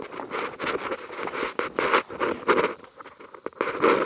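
A fabric backpack being rummaged through by hand: a run of short, irregular rustles and scrapes as its pouches and contents are handled, growing quieter about three seconds in.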